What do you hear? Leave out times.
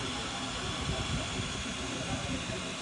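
Desktop FDM 3D printer running mid-print: the steady whir and hiss of its cooling fans, with the motors buzzing as the print head moves.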